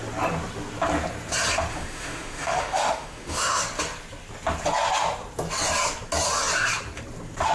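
A metal spoon stirring and scraping thick chicken masala around a metal kadai, in quick, irregular strokes of about two a second, with an occasional sharp clink of spoon against pan.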